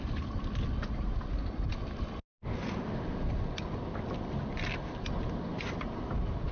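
Small fishing boat's engine running under a steady rumble of wind on the microphone, with scattered knocks and rattles from a crab pot being handled. The sound cuts out for a moment about two seconds in.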